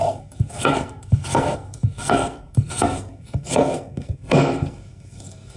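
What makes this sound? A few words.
knife chopping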